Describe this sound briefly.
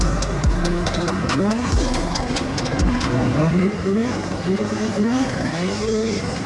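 Polaris Khaos 850 turbo two-stroke snowmobile engine revving up and down over and over while riding.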